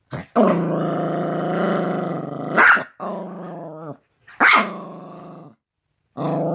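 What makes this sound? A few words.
dog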